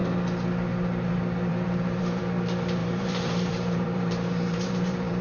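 A steady low hum, like an electric motor or appliance running, holding the same few low tones throughout, with one sharp click near the end.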